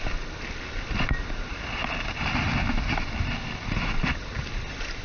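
Steady rush of river water spilling over a low dam, with wind buffeting the microphone. A sharp click about a second in, with a few fainter clicks later.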